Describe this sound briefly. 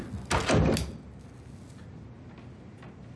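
A few sharp knocks and clicks in a quiet room.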